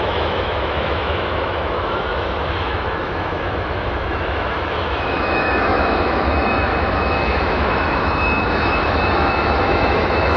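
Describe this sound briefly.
Twin CFM56-7B turbofans of a Boeing 737-800 BBJ2 running at taxi power as the jet rolls past.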